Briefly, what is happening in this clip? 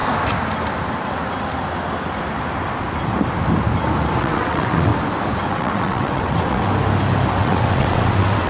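Steady road traffic noise, with the low hum of vehicle engines swelling and fading as they pass.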